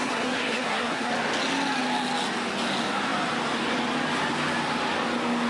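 F1 stock cars' engines running on the oval track, a steady engine noise without breaks.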